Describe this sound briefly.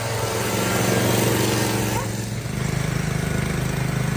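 Small engines of riding mowers and garden tractors run as the machines drive past one by one.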